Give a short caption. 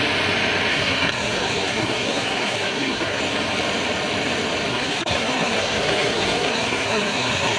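A few sharp clicks.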